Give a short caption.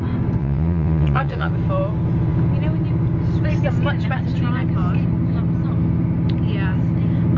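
Steady low rumble and hum of a passenger train running, heard from inside the carriage.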